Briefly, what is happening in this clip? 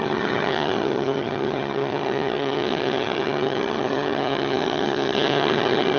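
Jet airliner engines running at an airport.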